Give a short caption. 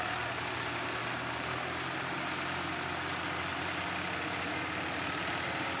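Diesel tractor engines running steadily under load, straining to pull a trolley loaded with sugarcane that is stuck in a soft field.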